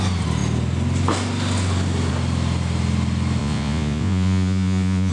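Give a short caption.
Gravely garden tractor's engine running under load while it pushes snow with its front plow blade, the engine note rising and falling as it works.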